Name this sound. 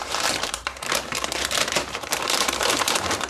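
plastic bag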